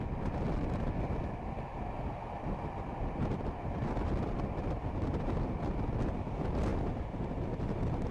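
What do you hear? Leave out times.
Passenger train running at speed, heard from an open coach window: a loud, steady rush of wind and running noise, with sharp wheel clicks over the rails scattered through it.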